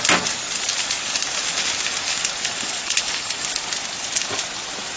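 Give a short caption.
Food sizzling in skillets on a wood-burning tent stove, a steady frying hiss.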